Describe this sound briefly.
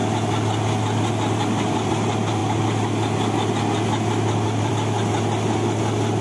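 Turbocharged Mahindra Arjun Novo 605 tractor diesel engine running steadily under load, powering a straw reaper through its PTO. Mixed in is the reaper's own steady rushing clatter as it cuts stubble and blows chopped straw.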